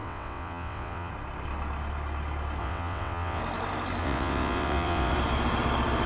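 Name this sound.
engine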